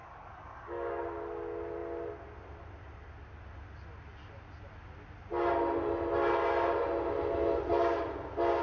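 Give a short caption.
Amtrak passenger train's locomotive air horn sounding a multi-note chord in a long, long, short, long pattern, the grade-crossing signal, over a steady low engine drone.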